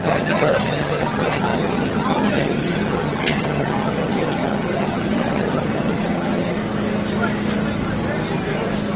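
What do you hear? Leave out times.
Indistinct voices of people talking around the microphone, over a steady low hum.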